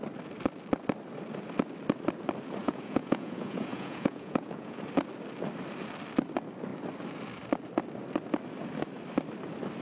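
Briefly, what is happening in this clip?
Fireworks going off continuously.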